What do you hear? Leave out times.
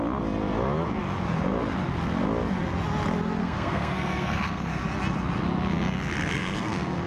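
Honda motocross bike's engine revving up and down over and over as it is ridden hard around a dirt track, heard close up from a helmet camera.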